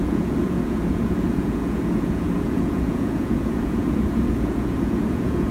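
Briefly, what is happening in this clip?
Steady, low-pitched room noise: a faint, even hum with no clicks or other events.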